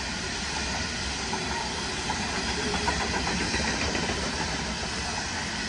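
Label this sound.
freight train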